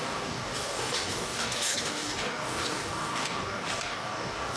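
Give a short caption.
Vertical form-fill-seal bagging machine running: a steady mechanical din broken by repeated sharp clacks at uneven intervals as its sealing jaws and carriages cycle.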